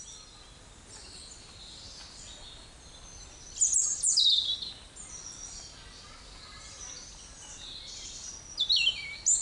Soundscapes > Nature
Recorded that sound by myself with Recorder H1 Essential